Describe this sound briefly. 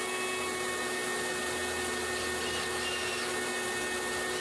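Cordless drill driving quarter-inch lag screws into the attic stair's frame. The motor runs steadily under load.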